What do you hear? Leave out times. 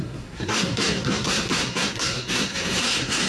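Cordless drill driving a 4-inch hole saw up through ceiling drywall: a rough, pulsing grinding rasp as the saw bites.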